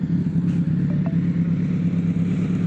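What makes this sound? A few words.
ratchet wrench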